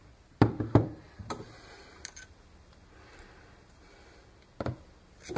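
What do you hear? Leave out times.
Needle-nose pliers working a stiff wire on a wooden bench: a scattering of sharp clicks and knocks in irregular clusters.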